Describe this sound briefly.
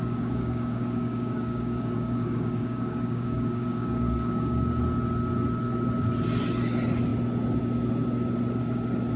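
Steady electrical hum of running aquarium equipment, made of several constant tones over a low drone.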